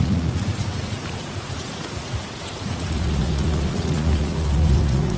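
Heavy rain pouring down in a dense steady hiss, with a low rumble at the start.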